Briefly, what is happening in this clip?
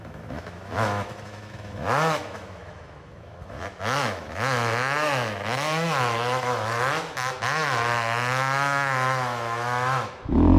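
Dirt bike engines revving up and down over and over as the rear wheel spins and claws through slushy snow and mud.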